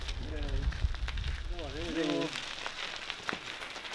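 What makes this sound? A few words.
bicycle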